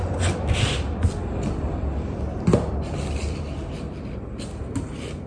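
Hands handling yellow plastic beads and clear elastic bead cord while stringing a bracelet: a scattering of short clicks and rustles that grows quieter toward the end.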